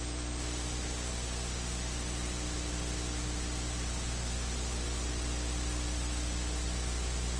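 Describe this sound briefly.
Steady electrical mains hum with a constant hiss over it.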